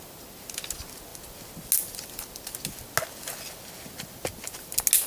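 Dry twigs snapping as kindling is broken by hand: four loud, sharp cracks spaced one to two seconds apart, with smaller snaps and crackles between.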